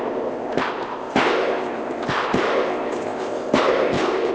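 Fireworks used as simulated artillery bursting overhead: a quick series of about four loud bangs, each trailing off in a hissing, fading rush of noise.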